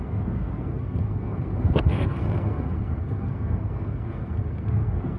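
Steady low background rumble and hiss with no speech. A single short click comes about two seconds in.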